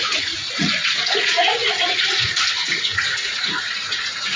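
Shallow floodwater sloshing and lapping across a house floor as people move in it, with faint voices in the background.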